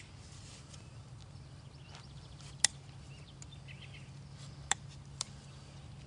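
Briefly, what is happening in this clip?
Hoof nippers cutting through a draft horse's hoof wall during a trim.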